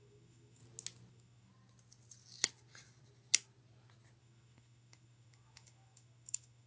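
Fingers handling a small plastic toy piece while pressing a sticker onto it: a few sharp, scattered clicks and faint rustles, with a faint steady low hum underneath.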